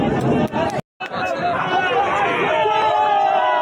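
A crowd of protesters, many voices talking and shouting over one another. The sound cuts out completely for a moment about a second in, then the crowd comes back, with held, raised voices toward the end.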